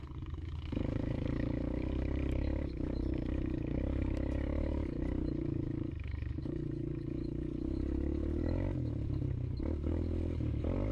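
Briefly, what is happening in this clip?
Honda 250EX quad's single-cylinder four-stroke engine under riding load, its revs rising and falling repeatedly as the throttle opens and the gears change.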